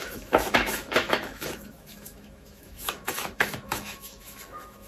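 A deck of cards being shuffled by hand: a run of quick, faint card clicks and flicks that thin out about two seconds in, with a few more a second later.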